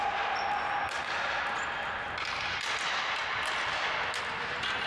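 Ball hockey play: a string of sharp knocks and clacks from sticks striking the ball and each other, over a steady background hiss.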